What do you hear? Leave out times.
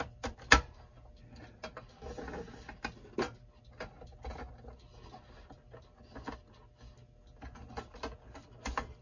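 Irregular clicks, knocks and scraping as the back plate of a Seth Thomas Baxter desk clock is rotated back into place and handled.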